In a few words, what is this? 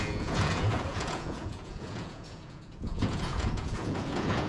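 cattle chute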